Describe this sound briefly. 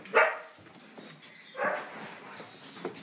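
Newborn Border collie–whippet cross puppy crying.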